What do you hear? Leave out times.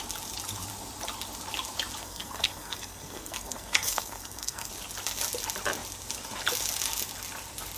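Meat sizzling hard on the grill plate of a small tabletop charcoal-style grill, the hot plate spitting steadily.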